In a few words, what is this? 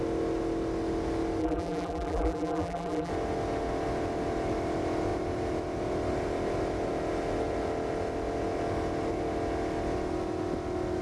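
race car engine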